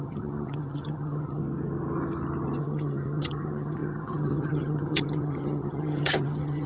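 A steady low hum holding one constant pitch, with two short sharp clicks in the last few seconds.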